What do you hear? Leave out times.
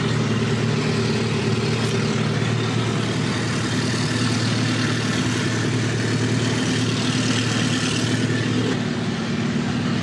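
1916 Waterloo Boy Model R tractor's two-cylinder kerosene engine idling steadily.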